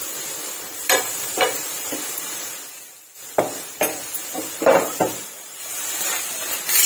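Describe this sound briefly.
A metal spoon clinking against an iron tawa several times while ghee is put on a paratha.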